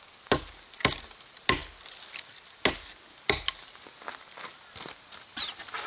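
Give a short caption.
Small hatchet chopping into a log.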